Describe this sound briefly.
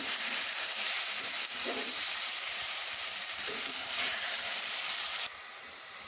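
Fresh dill greens sizzling in hot oil in a metal pot while being stirred and turned with a metal spatula.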